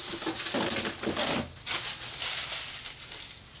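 Knocks and scraping of a plastic wash basin, with bottles of soap and lotion in it, being put into a bedside cabinet drawer. There are a few short clunks in the first two seconds, then softer handling noise.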